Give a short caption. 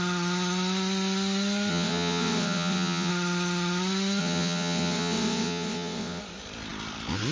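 Chainsaw running at high revs and cutting into anjili (wild jack) wood.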